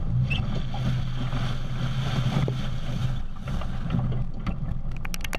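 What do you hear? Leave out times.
Four-wheel-drive vehicle driving off-road through mud: a steady low engine drone.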